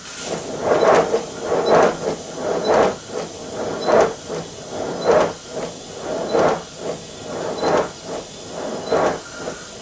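Model 'Speedy' pannier tank locomotive running on compressed air on a rolling road: its exhaust beats puffing over a steady hiss, about one and a half beats a second and not evenly spaced. It is on low pressure, and the owner puts the uneven beats down to rust probably still in a cylinder and the small rollers giving little flywheel effect.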